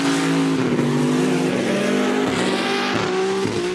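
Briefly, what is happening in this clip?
Turbocharged LS V8 drift car engine held high in the revs with tyres screeching as the car slides through the corners.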